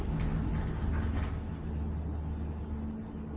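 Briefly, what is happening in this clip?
Cable car gondola in motion.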